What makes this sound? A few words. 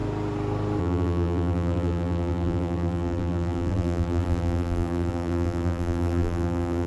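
lawn mower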